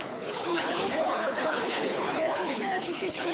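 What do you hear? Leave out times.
Many people talking at once in a large hall: a steady chatter of overlapping voices with no single speaker standing out.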